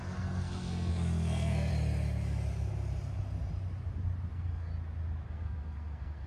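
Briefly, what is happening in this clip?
A motor vehicle passing by, its noise falling in pitch as it goes, over a steady low traffic rumble that slowly fades.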